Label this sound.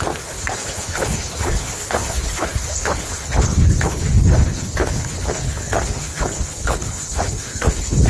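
footsteps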